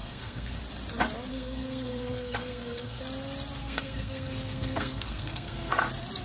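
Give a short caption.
Chopped garlic frying in vegetable oil in a nonstick pan, a steady gentle sizzle, with a few sharp clicks and taps.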